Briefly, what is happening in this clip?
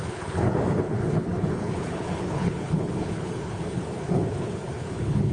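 Thunderstorm at night: heavy rain hissing steadily, with thunder rumbling and swelling again and again.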